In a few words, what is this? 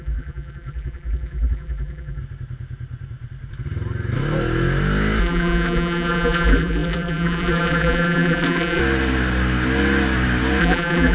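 UTV engine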